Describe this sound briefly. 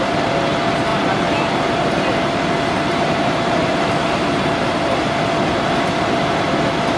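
A vehicle engine running steadily, a continuous drone with a constant hum.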